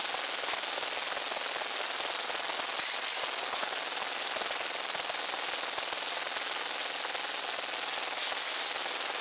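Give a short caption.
Small engine driving a rebar bending machine, running loudly and steadily, with a few sharper metallic knocks spread through it as steel reinforcing bars are bent on the turntable.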